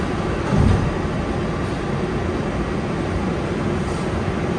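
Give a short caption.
R142A subway train running: a steady low rumble of wheels and motors.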